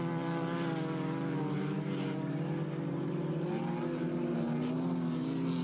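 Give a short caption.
Race car engines running hard at steady high revs, the pitch wavering up and down at times as the cars slide through the turn.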